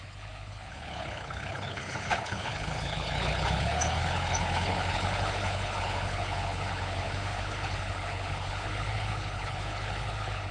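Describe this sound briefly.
Kubota L5018 tractor's diesel engine running steadily under load while pulling a disc plough through dry paddy soil. It fades as the tractor moves off.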